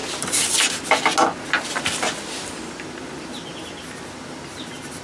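Light clicks and taps with a short rustle of paper, from a small black fitting and a pencil handled on a pine board and a paper template; they come in a quick run, the loudest about a second in.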